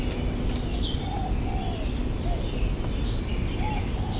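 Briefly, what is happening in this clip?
Several birds chirping and calling, with short high chirps and repeated lower whistled notes, over a steady low background rumble.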